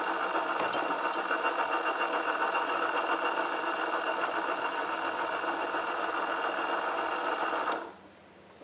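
Motor-driven coil winder spinning a subwoofer voice-coil former as AWG26 magnet wire winds on. It runs steadily with a whine and a few light ticks early, then stops abruptly about seven and a half seconds in, as the second layer of the coil is finished.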